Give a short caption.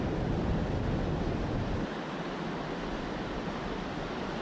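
Surf washing onto a sandy beach: a steady rush of small breaking waves.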